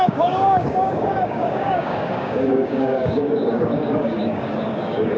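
Indistinct voices talking over a steady background hiss of crowd or outdoor noise.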